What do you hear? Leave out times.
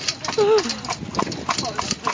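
Hooves of a horse pulling a carriage, clip-clopping steadily.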